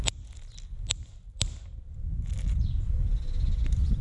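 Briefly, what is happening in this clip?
Several sharp, irregular clicks of broken rock fragments knocking against each other and the concrete, over a steady low rumble.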